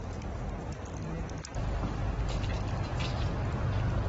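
Turban shells grilling on a wire grate over charcoal, their juices faintly bubbling and sizzling, with the embers giving a few small pops and crackles.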